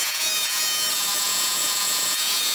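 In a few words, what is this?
multi-tool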